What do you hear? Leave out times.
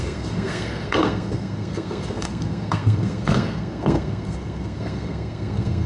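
Light taps and clatter of a laptop motherboard being handled and turned round on a silicone repair mat, with metal tweezers. There are about six sharp taps.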